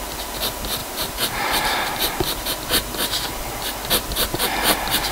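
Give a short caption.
Graphite pencil scratching on a pad of paper in short, quick back-and-forth strokes, drawing a zigzag line.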